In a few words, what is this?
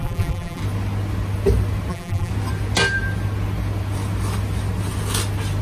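dishes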